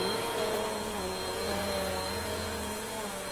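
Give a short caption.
Bissell upright vacuum cleaner running on carpet, its motor pitch wavering as it is pushed back and forth.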